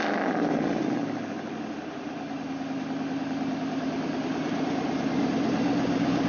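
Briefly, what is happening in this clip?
A 2000 Chevy Silverado's 5.3-litre V8 runs through straight-piped true dual exhaust with no mufflers. It idles steadily.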